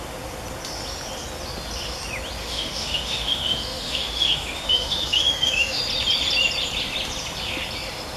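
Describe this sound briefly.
Several songbirds singing, overlapping phrases of high chirps and rapid trills that come and go, over a faint steady hum.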